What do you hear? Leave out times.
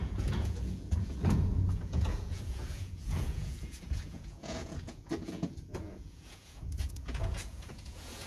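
Old ZREMB licence passenger lift in motion: a steady low rumble from the car and its machinery, with scattered clicks and knocks.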